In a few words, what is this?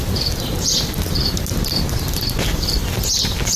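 insects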